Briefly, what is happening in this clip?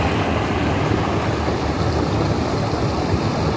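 Small creek rushing steadily, white water pouring and churning over rocks into a pool.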